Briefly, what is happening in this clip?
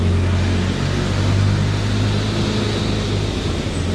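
Car running on a chassis dynamometer, its driven wheel turning the rollers.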